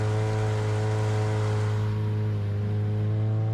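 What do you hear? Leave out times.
Boat motor throttling up.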